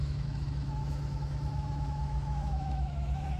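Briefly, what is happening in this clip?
Electric motor and gearbox of an RC scale crawler whining as it drives over a pump track, the pitch drifting up and down with the throttle over a steady low hum.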